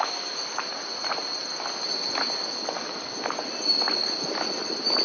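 Footsteps walking at an even pace, about two steps a second, over a steady high-pitched chirring of insects.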